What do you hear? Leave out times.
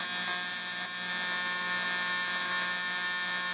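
AC TIG arc buzzing steadily from an HTP Invertig 201 inverter welder while welding aluminum.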